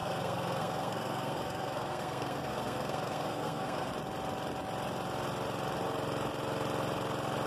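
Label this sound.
lawn mower engine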